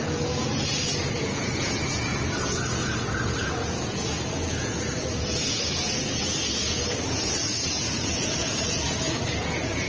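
Chalk drawing long lines on a blackboard: a series of scratchy hissing strokes, the longest about halfway through, over faint steady room noise.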